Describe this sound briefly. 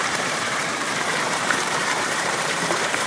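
Steady rushing hiss of underwater ambience, water noise heard through a submerged camera.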